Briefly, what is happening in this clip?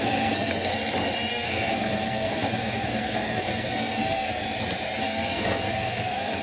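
Electric hand mixer running steadily, its beaters creaming butter and sugar in a glass bowl.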